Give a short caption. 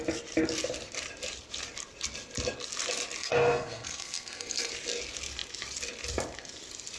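A utensil stirring a cake mixture.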